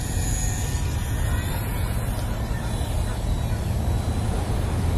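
Gusty wind buffeting the microphone with a low, uneven rumble. Under it is the faint, thin whine of a ParkZone Ultra Micro P-51 model plane's small electric motor as the plane makes a low flyby.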